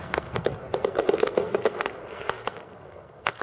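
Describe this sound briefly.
Aerial firework shell going off: a few sharp pops.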